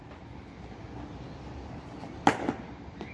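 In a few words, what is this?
cricket bat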